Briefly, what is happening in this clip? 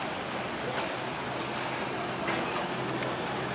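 Inboard engine of a loaded cargo boat running steadily as it passes, a low hum over the wash of churned water.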